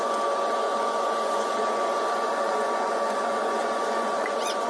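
An electric motor or blower running steadily: a loud, even rush with a thin, steady high whine over it.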